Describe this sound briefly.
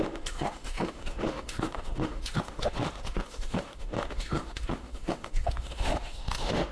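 Close-miked biting and chewing of packed shaved ice soaked in passion fruit juice.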